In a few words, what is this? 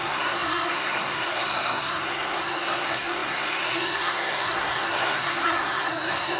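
heat gun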